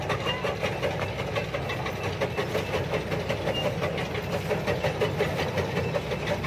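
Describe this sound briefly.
Kubota DC-70 combine harvester's diesel engine running as the machine moves through the rice crop, with a rapid, even clatter from its machinery.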